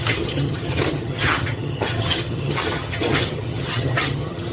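Paper sachets of vanilla sugar being emptied into a saucepan: faint rustling and light taps, two slightly louder near the end, over a low steady hum.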